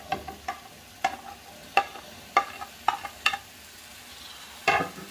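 Diced raw potatoes being scraped off a ceramic plate into a pan of hot oil with a plastic slotted spatula: a string of sharp taps of spatula on plate and pan, then a louder clatter near the end, over a faint sizzle as the potatoes start to stir-fry.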